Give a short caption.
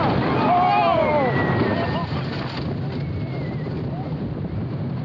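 GCI wooden roller coaster ride heard from a rider's camera on the train: a steady rush of wind and train noise.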